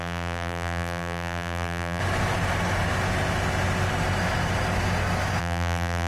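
Mini excavator's diesel engine running steadily under load as its arm lifts a portable air compressor hung on a chain.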